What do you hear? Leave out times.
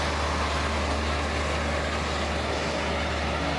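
YTO EF 804 4x4 tractor's diesel engine running at a steady, held speed of about 2000 rpm as the tractor drives away in a forward gear.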